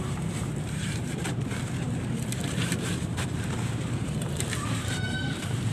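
A dry, crumbly sand chunk being squeezed and broken apart by hand, giving scattered gritty crackles and falling grains, over a steady low background rumble.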